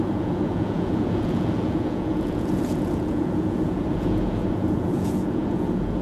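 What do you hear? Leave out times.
Steady road noise inside a moving car's cabin: tyres on asphalt and the engine making an even, low drone at a constant cruising speed.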